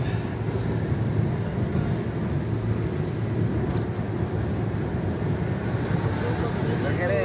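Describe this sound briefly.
Car cabin noise at highway speed: a steady low rumble of tyres on the road and the engine, holding an even level throughout.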